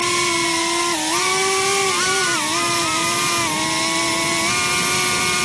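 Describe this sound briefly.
FPV quadcopter's brushless motors and propellers whining, heard through the onboard Caddx Tarsier camera's microphone. The pitch wavers up and down with the throttle.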